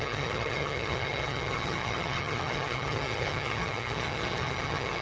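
Loaded HYA bogie hopper wagons of a stone train rolling past on the rails: a steady rumble of wheels and bogies, with a steady high-pitched ringing tone running through it.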